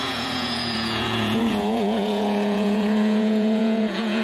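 Porsche 911 rally car's flat-six engine at high revs as the car passes and pulls away, a steady, loud engine note with a brief break for a gear change about four seconds in.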